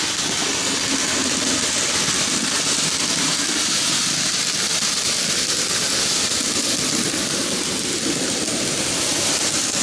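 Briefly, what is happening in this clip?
KATO N-gauge D51 498 model steam locomotive pulling its passenger coaches along the track: a steady, hissing rattle of running gear and wheels on rail that grows louder as the train comes closer.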